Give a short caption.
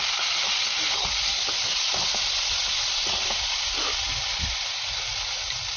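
Food sizzling and frying in a pan while being stirred, with occasional scrapes and taps of the spoon.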